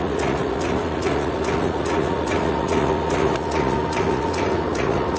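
Putzmeister truck-mounted concrete pump running: steady diesel and hydraulic machinery noise with a faint constant tone and a regular ticking about four times a second, the hydraulic system freshly refilled after an oil and filter change.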